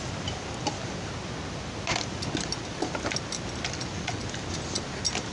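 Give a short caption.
Scattered light clicks and knocks as ground pea paste is scooped from a mixer-grinder jar into a plastic bowl.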